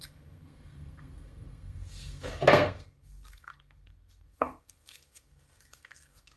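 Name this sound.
scissors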